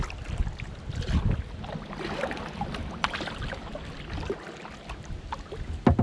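Kayak paddle dipping and splashing, with water dripping off the blade and wind rumbling on the microphone; a sharp knock about six seconds in.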